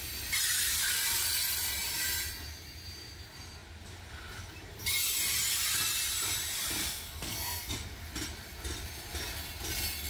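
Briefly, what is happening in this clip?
Loaded freight coal cars of a CSX coal train rolling past with a steady low rumble.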